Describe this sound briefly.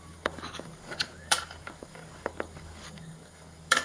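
Kittens being stroked and shifting in a cardboard box: scattered soft clicks and rustles of handling.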